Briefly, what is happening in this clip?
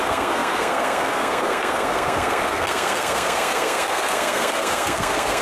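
Shallow river flowing over stones.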